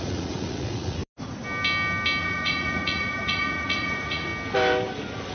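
Small amusement-park train's horn signal: a steady high tone with a ringing note repeated about two or three times a second for roughly three seconds, then a short lower toot about four and a half seconds in. Under it runs the rumble of the ride.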